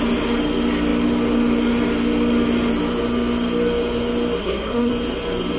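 Electric water pump motor on a pressure-tank system running with a steady hum.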